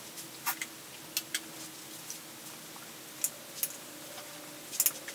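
Damp makeup sponge dabbing cream foundation onto the face: a handful of faint, irregular soft clicks and taps over a low room hum.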